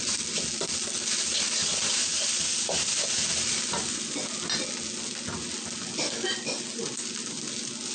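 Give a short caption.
Rice and shredded cabbage sizzling in a hot steel wok while a metal wok spatula scrapes and taps the pan in an irregular clatter.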